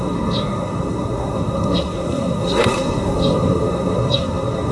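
An 8 iron striking a golf ball cleanly off turf: one sharp, crisp click about three seconds in, a solid strike right at the centre of the club face, with the club taking a divot just after the ball.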